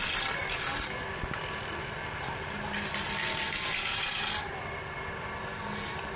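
A turning chisel cutting into a spinning mahogany blank on a wood lathe: a harsh scraping shave, in two spells, one at the start and one from about two and a half to four and a half seconds in, then quieter.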